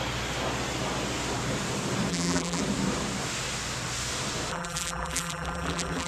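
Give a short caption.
Self-serve car wash high-pressure wand spraying water onto a car, a steady hiss with a low hum underneath.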